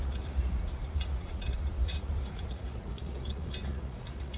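Light, scattered metallic clicks as a small stainless steel grill handle is handled and turned on a towel, over a steady low rumble.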